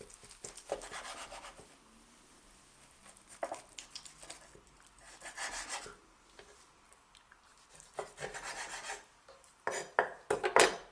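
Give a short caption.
Chef's knife sawing through raw beef on a wooden cutting board: several rasping slicing strokes, the blade scraping the board.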